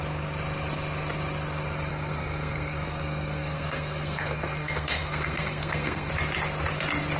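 Wooden rolling pin rolling out a stuffed aloo paratha on a countertop, giving irregular clicks and taps from about three and a half seconds in. A steady low hum runs underneath.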